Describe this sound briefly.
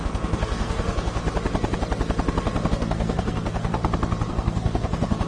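Helicopter in flight: a steady, rapid rotor chop over an even engine hum, with no change in rhythm.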